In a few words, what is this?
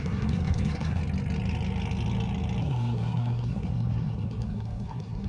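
car engine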